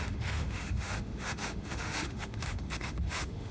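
Asphalt shingle being slid and pushed into place under the overlapping shingles, its gritty granule surface rubbing against the shingles around it in rapid, uneven scraping strokes.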